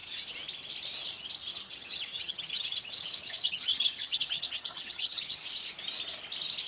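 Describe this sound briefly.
A dense chorus of many small aviary finches chirping and twittering without a break, calls overlapping throughout.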